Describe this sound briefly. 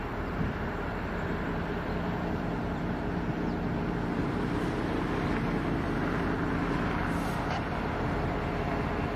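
Diesel freight locomotive approaching slowly.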